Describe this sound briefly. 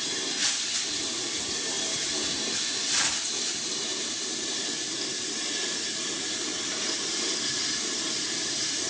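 Pneumatic cut-off tool cutting through the sheet steel of an old air cleaner housing: a steady high air hiss and whine with the wheel grinding the metal, flaring louder now and then as it bites.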